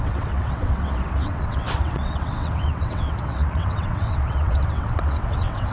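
Wind rumbling on the microphone, with small birds chirping repeatedly in the background and a single sharp click about four and a half seconds in.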